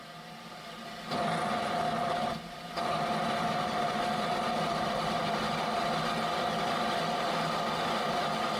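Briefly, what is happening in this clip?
Steam tank locomotive standing with a loud, steady hiss of escaping steam.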